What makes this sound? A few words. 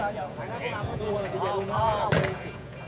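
volleyball hit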